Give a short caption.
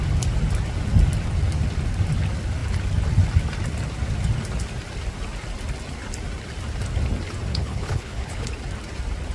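Steady rain falling on a rooftop, with scattered drop ticks.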